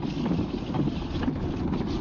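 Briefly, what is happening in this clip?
Alpine slide sled running fast down its trough, the sled's contact with the track making a continuous rumble.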